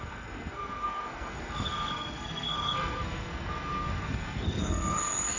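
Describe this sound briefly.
Fire engine reversing into its bay.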